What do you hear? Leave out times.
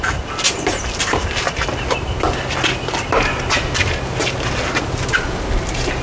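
A wooden stick and a sword knocking together in a staged fight: irregular sharp clacks.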